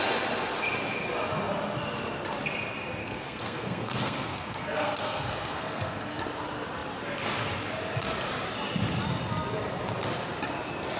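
Badminton racket striking shuttlecocks in a practice drill, sharp hits roughly once a second, mixed with sneaker squeaks and footfalls on the court floor.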